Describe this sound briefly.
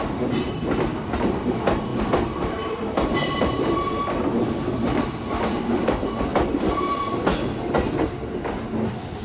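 JR Ome Line electric commuter train passing over a level crossing: wheels clacking over the rail joints with intermittent wheel squeal.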